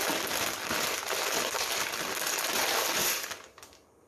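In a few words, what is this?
plastic bag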